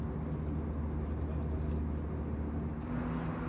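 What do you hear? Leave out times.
Airbus A320 cabin noise in cruise: a steady jet-engine and airflow drone with a low hum.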